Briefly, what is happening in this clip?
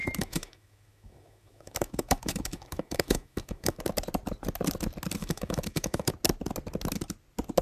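Typing on a computer keyboard in bursts of rapid key clicks, with short pauses between runs.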